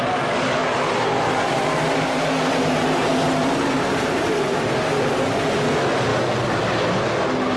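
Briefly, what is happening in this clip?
A pack of IMCA Modified dirt-track race cars running their V8 engines at speed around the oval, a loud, continuous drone of many engines whose pitch shifts as the cars lap.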